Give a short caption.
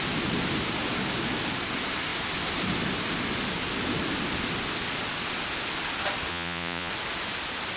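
Heavy rain falling in a steady hiss during a severe thunderstorm.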